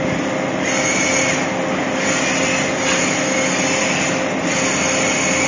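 Steady mechanical hum with a constant low tone over a rushing background noise; a higher hiss comes and goes from about half a second in.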